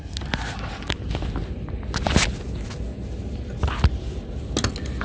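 Handling noise from a rifle fitted with a laser sight: scattered clicks, taps and rustling as a gloved hand moves over it, with a few sharper knocks, the loudest about two and a half seconds in.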